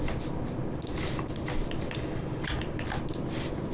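Computer keyboard keystrokes and mouse clicks: a scatter of separate sharp taps in small clusters, about a second in and again near three seconds.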